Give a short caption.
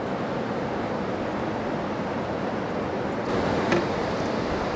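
Wind rushing over the microphone.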